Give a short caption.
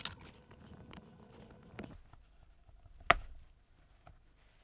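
Cordless drill running in four short bursts as it bores into thick vegetable-tanned leather.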